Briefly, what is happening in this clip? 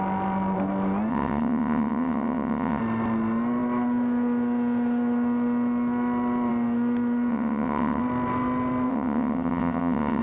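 Model Cub airplane's motor and propeller buzzing steadily in flight.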